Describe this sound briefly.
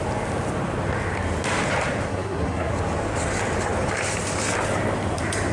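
Steady low rumble and hiss of background noise, with a few short marker strokes and taps on a whiteboard.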